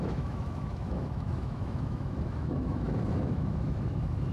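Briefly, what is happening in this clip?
A pack of motorcycles idling together in a queue, a steady low rumble of many engines.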